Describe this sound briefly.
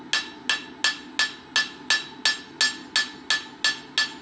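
Hand hammer striking a red-hot rebar knife blade on a steel anvil, forging it to shape.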